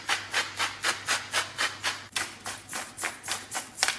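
Hand-turned spice mill grinding seasoning onto raw steak, a rhythmic rasping crunch of about four strokes a second.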